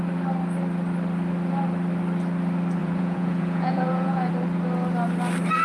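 A steady low electrical or motor hum, one constant pitch with a few higher overtones, with faint voices in the background. Just before the end there is a brief louder burst of handling noise as the phone is moved.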